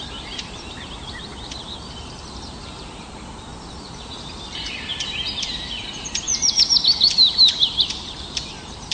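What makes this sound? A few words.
songbird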